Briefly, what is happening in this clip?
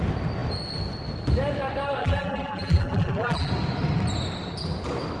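Basketball game sounds in a reverberant gym.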